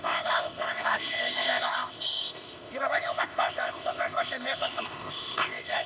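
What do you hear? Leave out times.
A man making a speech in Telugu into a microphone.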